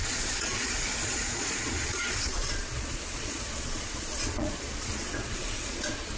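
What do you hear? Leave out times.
Chicken pieces sizzling in hot oil in a metal wok, with a steady hiss. A metal spatula scrapes and knocks against the pan in repeated short clicks as the pieces are stirred and turned.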